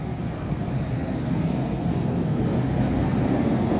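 MBTA subway train running past, a steady low rumble that grows gradually louder.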